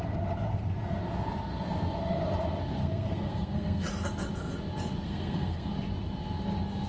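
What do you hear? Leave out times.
Copenhagen Metro train heard from inside the passenger car, running with a steady rumble.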